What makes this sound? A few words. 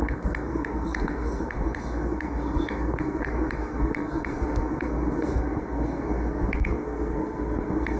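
phone typing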